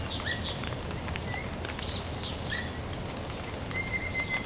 水上巷, 埔里鎮桃米里, Taiwan - In the bamboo forest
In the bamboo forest, birds sound, water droplets
Zoom H2n MS+XY
21 April 2016, 06:13